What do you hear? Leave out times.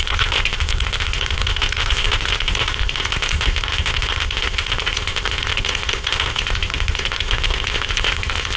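Fast continuous typing on a mechanical keyboard with Cherry Hyperglide Black linear switches, doubleshot Cherry keycaps and a carbon-fibre plate with no foam dampening, a deeper-sounding build.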